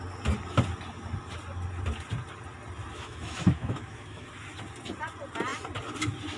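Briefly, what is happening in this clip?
Irregular knocks, clacks and scrapes of a long-handled mop being worked over the floor of a bus driver's cab.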